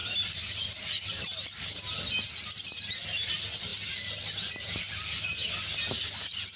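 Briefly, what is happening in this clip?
Many caged birds chirping and twittering at once in a dense, unbroken high chatter, with a few lower calls now and then.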